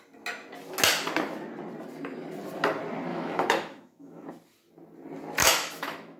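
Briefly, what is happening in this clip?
Steel pinball rolling across a bare plywood whitewood playfield.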